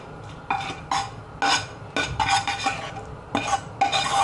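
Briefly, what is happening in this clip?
Metal spoon scraping and clinking against a frying pan as food is spooned out onto a plate.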